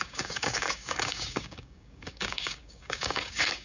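Paper packaging crinkling and rustling as a small cardboard jewelry box and its card insert are handled: a run of short, scratchy crackles with a brief lull about halfway through.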